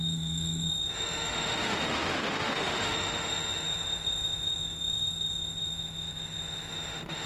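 A rushing noise with no clear pitch swells in about half a second in, peaks a second and a half later and slowly dies away, over a steady electrical hum with a faint high whine.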